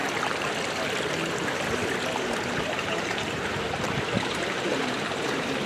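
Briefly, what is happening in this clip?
Steady rush of water flowing through concrete trout raceways.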